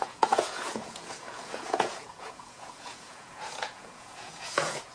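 Handling noise from an album photobook and its cardboard box: a few soft knocks and taps as the book is moved and set down on a wooden table, with light rustling in between.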